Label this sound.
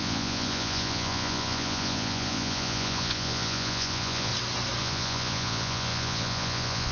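background noise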